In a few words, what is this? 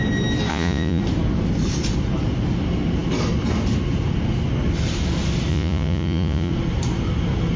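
train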